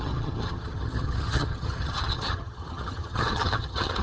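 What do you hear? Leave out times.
Wind buffeting the microphone of a body-mounted action camera on a snowboarder riding at speed, with the rush and scrape of the snowboard's edges carving over groomed snow.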